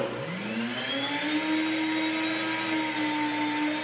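Electric grain mill switched on, its motor spinning up with a rising whine over the first second, then running with a steady loud whir while grinding wheat into flour.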